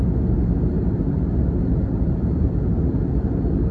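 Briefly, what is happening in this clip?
Steady cabin noise of an Airbus A321neo in flight, the rumble of its Pratt & Whitney PW1100G geared turbofans and the airflow heard from a window seat over the wing.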